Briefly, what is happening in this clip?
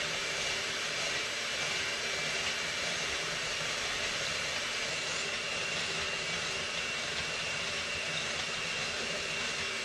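Electric hand mixer with regular beaters running at a steady speed, whipping heavy cream in a glass bowl.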